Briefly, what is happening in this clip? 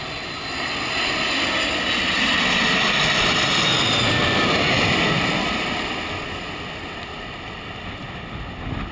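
Jet airliner's engines on landing approach, passing low overhead.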